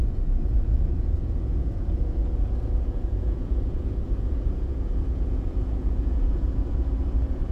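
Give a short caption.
A car driving: a steady low rumble of engine and road noise, with faint engine tones that drift slightly up and down in pitch.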